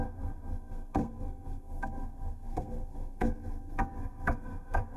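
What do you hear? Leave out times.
Suspense score.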